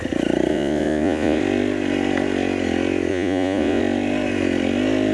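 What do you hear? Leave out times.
Enduro motorcycle engine on a rough trail, revving up and down repeatedly with the throttle, with occasional knocks and clatter from the bike over the ground.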